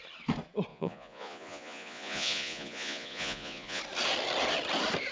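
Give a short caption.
Traxxas Rustler 4x4 electric RC truck driving, its motor whining up and down in pitch over a harsh, nasty-sounding crunching from the drivetrain, which the owner suspects is the front diff.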